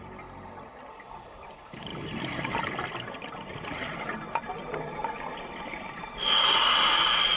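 A scuba diver's regulator breathing underwater: a few seconds of bubbling exhaled air, then a louder hiss of inhalation through the regulator about six and a half seconds in, lasting about a second and a half.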